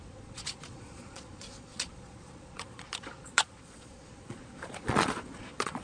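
Light clicks and knocks of a Reximex Zone PCP air rifle being handled as its rear-mounted cocking lever is worked. A louder scraping clack comes about five seconds in, followed by a few small clicks.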